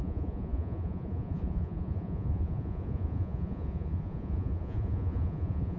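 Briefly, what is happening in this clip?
Airbus A319 cabin noise in cruise flight: a steady jet engine and airflow drone.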